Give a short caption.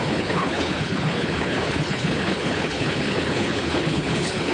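Loaded coal hopper cars of a freight train rolling steadily past, wheels rumbling and clicking over the rail joints. A few sharp noises stand out from the steady rattle.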